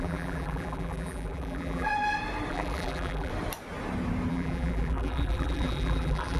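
Low rumble of background motor traffic with a short horn toot about two seconds in and a sharp click at the very start. A low engine drone grows louder from a little past halfway.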